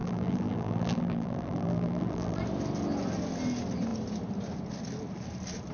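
Diesel engine of a city bus running as the bus drives and turns, heard from inside at the front. Its low hum fades a little towards the end, and a couple of sharp clicks come about a second in and near the end.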